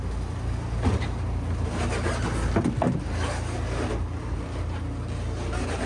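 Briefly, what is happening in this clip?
Fishing boat's engine running steadily, a low rumble under wind and water noise.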